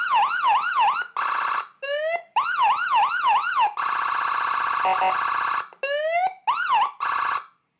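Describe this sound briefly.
Custom Whelen-Panzer-style police-escort (patwal) siren, a 45-watt module driving a 15-watt speaker, switched through its tones.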